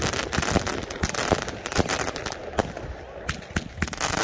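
Fireworks going off: many sharp bangs and crackles in quick, irregular succession over a continuous crackling rumble.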